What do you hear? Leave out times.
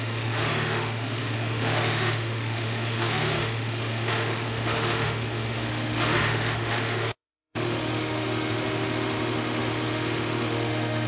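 Wood sawdust machine running with a loud, steady low hum.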